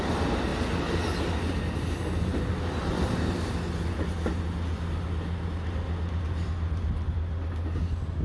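Amtrak Pacific Surfliner bilevel passenger cars rolling past on the rails, a steady low hum under the noise of the wheels, as the train's rear cab car draws away.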